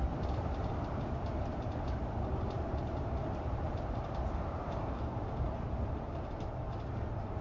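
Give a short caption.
City bus running, heard from inside the passenger cabin.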